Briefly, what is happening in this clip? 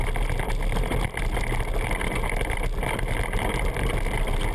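Mountain bike ridden down a dirt singletrack, heard through a camera mounted on the bike: a loud, steady rush of tyre and wind noise with many small rattles and knocks from the bike going over the rough ground.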